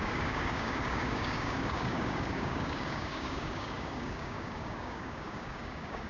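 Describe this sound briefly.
A motor vehicle passing close by.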